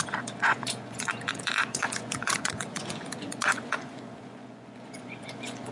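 Typing on a computer keyboard: a quick, irregular run of sharp key clicks for about five seconds, then a few fainter clicks near the end.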